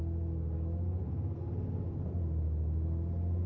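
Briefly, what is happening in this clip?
Bus engine and drivetrain heard from inside the saloon.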